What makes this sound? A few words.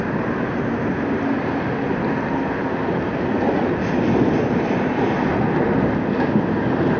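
semi truck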